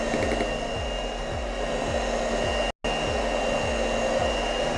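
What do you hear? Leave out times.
Electric hand mixer running steadily at speed, its twin beaters whipping cream and condensed milk in a steel bowl: a constant motor hum with a high whine over it and a few light clicks.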